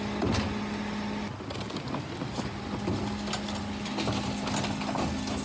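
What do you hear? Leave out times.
Rear-loading refuse truck's engine and hydraulic bin lifts running with a steady hum, while plastic wheelie bins are lifted and tipped into the hopper. Repeated bangs and clatters come from the bins knocking on the lift and emptying.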